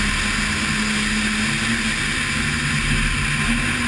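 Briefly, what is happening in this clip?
Toyota Starlet rally car at speed on a snow-covered stage: the engine runs hard at a fairly steady pitch that shifts a little as the throttle changes, over a constant rush of road and wind noise.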